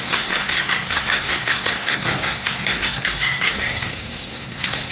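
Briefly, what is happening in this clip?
Aerosol spray paint can hissing as silver paint is sprayed in fill strokes.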